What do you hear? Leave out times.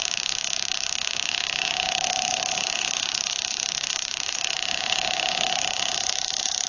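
Graver engraving fine lines into a nickel.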